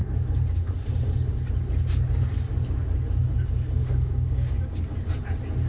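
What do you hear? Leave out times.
A fishing boat's engine running with a steady low rumble, with indistinct voices and scattered sharp clicks and knocks over it.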